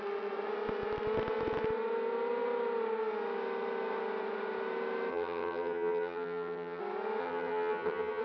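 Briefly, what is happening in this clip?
Eachine Racer 250 FPV quadcopter's brushless motors and propellers whining, heard from its onboard camera, the pitch wavering up and down with the throttle.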